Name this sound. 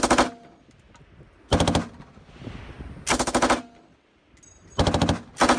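machine gun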